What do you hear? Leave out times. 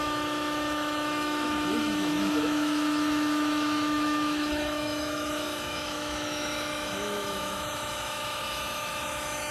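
Hydraulic power unit of a lift-chamber textile baler running with a steady hum while the baling chamber rises off the bale.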